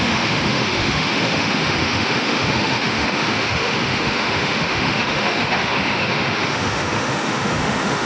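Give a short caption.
Bhadbhada waterfall in spate, its heavy, muddy flow after rain making a steady rushing wash of water noise.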